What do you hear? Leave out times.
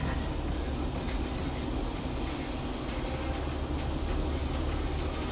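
Steady low rumble of road and engine noise inside a moving car, with faint scattered clicks and rattles.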